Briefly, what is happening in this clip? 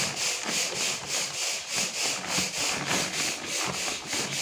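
Plastic courier polybag being rubbed and crinkled by hands, a steady rustle pulsing in a quick regular rhythm.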